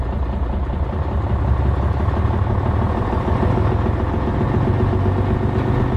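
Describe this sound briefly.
AEC Routemaster double-decker bus's diesel engine running as the bus moves off and drives along.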